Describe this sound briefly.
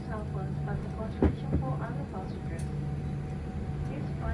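Airliner cabin noise while taxiing: the jet engines run at a steady low hum under the murmur of voices in the cabin.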